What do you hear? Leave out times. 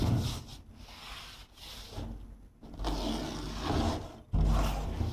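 Carpet underlay being pressed and worked into a corner by hand: irregular scraping and rubbing scuffs.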